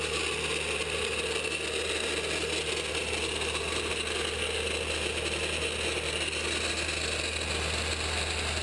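Steady road noise with a low hum from a vehicle driving slowly, the towed car's locked wheel riding on a floor jack that rolls along the road surface.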